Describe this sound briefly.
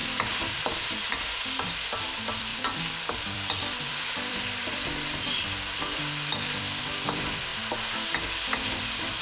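Chicken, ginger and spring onion sizzling in a hot wok, with a wooden spatula stirring and scraping against the pan in frequent short clicks.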